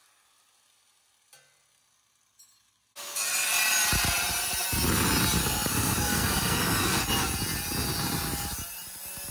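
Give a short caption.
Handheld angle grinder with a cutting wheel cutting through a steel brake dust shield.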